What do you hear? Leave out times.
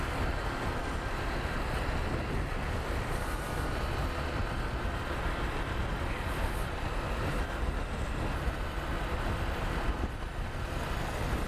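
Steady wind rush on the camera microphone of a moving Honda CG 150 Fan motorcycle, with its single-cylinder four-stroke engine running at a steady cruise underneath, amid city traffic.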